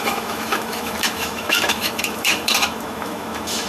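A spoon scraping and clinking against the inside of a pressure cooker as cooked biryani rice is turned over from the sides, with a few scattered sharp clinks.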